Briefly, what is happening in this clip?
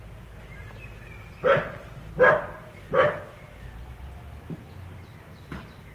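Six short animal calls: one.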